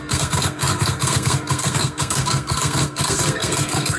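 Olivetti Lettera 25 portable typewriter typed on quickly: a rapid, uneven run of keystrokes and typebars striking the paper, several a second, stopping abruptly at the end.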